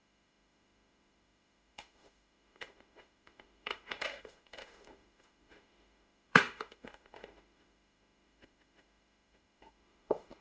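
Blu-ray discs being handled on a clear plastic multi-disc case: scattered plastic clicks and crackling rattles as the discs are lifted off and pressed onto the case's hubs, with a sharp snap about six and a half seconds in and another near the end.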